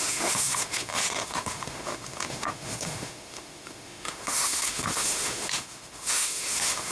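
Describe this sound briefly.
Glossy pages of a hardcover Blu-ray Digibook being turned and handled: rustling, sliding paper in several bursts, with a few sharp taps and clicks between them.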